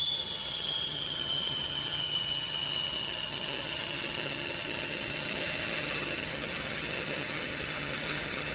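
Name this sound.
jet engine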